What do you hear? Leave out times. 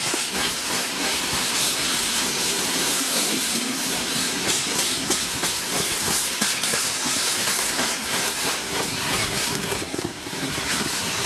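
Freight train's open-top gondola wagons rolling past close by: steady rumble of steel wheels on rail, with repeated clickety-clack as the wheelsets cross rail joints.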